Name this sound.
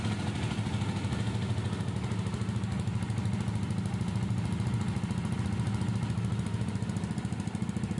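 motorcycle engine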